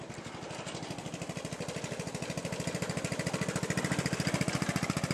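Briggs & Stratton I/C 16.5 HP engine of a Craftsman LT1000 lawn tractor running under way, a rapid even pulsing that grows steadily louder as the tractor comes closer.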